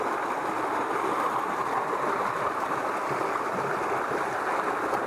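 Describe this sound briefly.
Small muddy stream rushing steadily over a little cascade, a loud, continuous rush of water.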